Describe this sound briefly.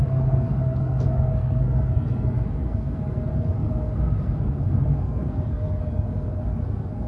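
E7/W7-series Hokuriku Shinkansen train running at speed: a steady low rumble, with a faint whine that falls slowly in pitch as the train slows on its approach to a station.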